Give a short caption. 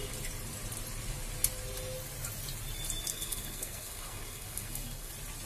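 Potato patties shallow-frying in hot oil in a pan, the oil sizzling steadily with scattered crackles.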